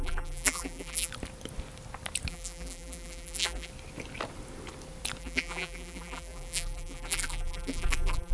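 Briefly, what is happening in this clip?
Close-miked mouth sounds of eating soft desserts: wet chewing with many sharp, scattered clicks and smacks, and three stretches of low rumble. A faint steady hum lies underneath.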